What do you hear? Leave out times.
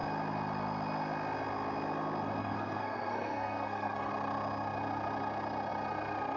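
Casiotone MT-400V keyboard playing a sustained, church-organ-style drone, processed through a Make Noise Strega and echo and reverb pedals. Held notes over a low drone, with the upper notes shifting a few times.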